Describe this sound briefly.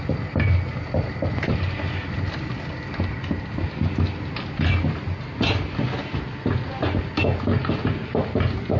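Wooden spoon stirring a thick tomato and flour mixture in a stainless steel pot, knocking and scraping against the pot's sides and bottom in irregular clicks.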